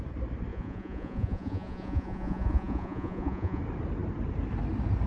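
City street noise: a steady rumble of road traffic, with no single vehicle standing out.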